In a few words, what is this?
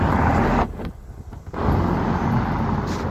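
noise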